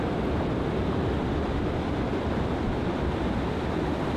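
Steady rush of a small river running fast over shallow gravel riffles and a low cascade.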